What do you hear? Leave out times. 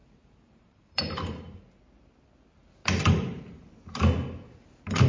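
Sacol MD 63/40 overrun hydraulic damper being worked by hand through a bar in its towing eye, as a function test after overhaul.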